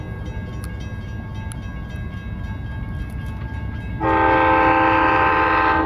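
An Amtrak GE P42DC locomotive's Nathan K5LA five-chime air horn sounds a long, loud blast starting about four seconds in, over a low steady rumble.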